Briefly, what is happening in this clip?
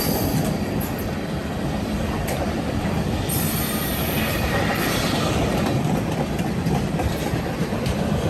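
Freight train of tank cars rolling past close by: a steady rumble of steel wheels on rail with scattered clicks over the joints.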